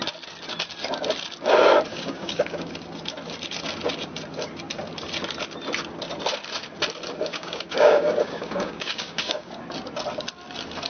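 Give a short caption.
Wrapping paper rustling and crinkling as it is folded and smoothed by hand around a canvas.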